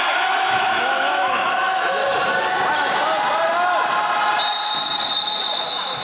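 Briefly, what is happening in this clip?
Basketball game on an indoor court: the ball bouncing and players' feet on the floor, with shouting voices of players and spectators echoing through a large sports hall.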